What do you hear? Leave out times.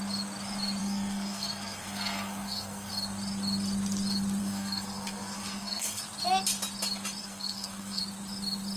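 Insect chirping in high, evenly repeated pulses, over a steady low hum.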